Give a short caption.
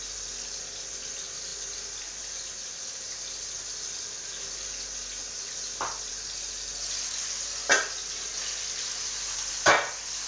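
Sliced tomatoes and garlic sizzling in hot oil in an aluminium wok.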